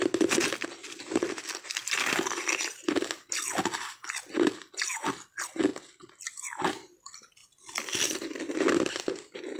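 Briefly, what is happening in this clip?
Crushed ice being bitten and chewed.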